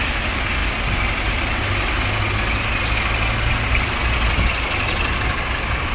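Electroputere LDE 2100 (class 60) diesel-electric locomotive's Sulzer diesel engine working under load as it pulls a freight train away from a standstill: a steady low drone.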